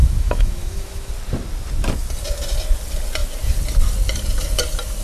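A large metal spoon scraping and stirring diced onion and sweet pepper in hot oil in a stainless steel pot, with repeated clinks and short rings of metal on metal and a light sizzle, over a low rumble.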